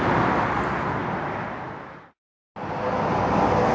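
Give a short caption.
Jet airliner engine noise in two takes. First a four-engined Airbus A340 landing.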